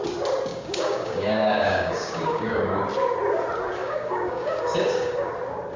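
A dog whining and yipping on and off, in a high, wavering voice.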